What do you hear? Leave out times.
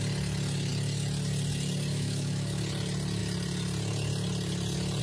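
Engine of a motorized outrigger boat (bangka) running steadily while underway, an unbroken low hum with no change in speed.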